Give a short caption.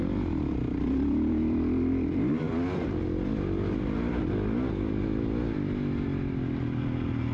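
Motocross dirt bike engine heard up close from the rider's own bike while racing on a dirt track, its revs rising and falling continuously through throttle changes and gear shifts.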